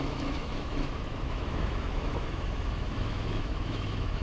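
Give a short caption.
Husqvarna Norden 901's parallel-twin engine running under way, its note shifting up and down with the throttle, over a steady rush of wind and riding noise. A few sharp ticks come through along the way.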